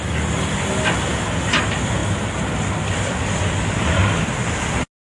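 Boat engine running steadily under a wide rush of water and wind, heard from aboard a moving river boat. The sound drops out for a moment near the end.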